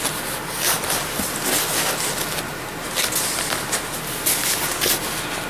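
Cardboard rustling and scraping as a shipping box and its cardboard panels are handled, with scattered small knocks and one sharper knock about four and a half seconds in.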